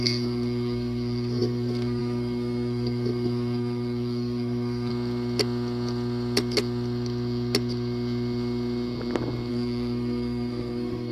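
Failing hard drive running with a steady hum, broken by sharp, irregular clicks and a louder knock near the end. This clicking is a symptom of a physically damaged disk assembly, and the drive cannot be accessed.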